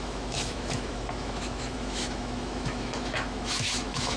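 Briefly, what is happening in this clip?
Colored pencil scratching on paper in short strokes as letters are written.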